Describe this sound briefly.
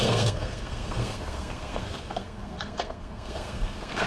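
Plastic top panel of a Yamada YWM-T60H1 top-loading washing machine being handled and lowered back into place.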